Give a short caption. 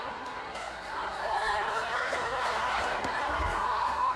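Repeated dull thuds of bare feet on the sparring mat and kicks landing on padded taekwondo chest protectors.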